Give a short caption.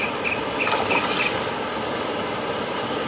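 A hooked rohu splashing at the surface now and then as it is played on a rod, over a steady rush of water. Trains of quick high chirps come and go throughout.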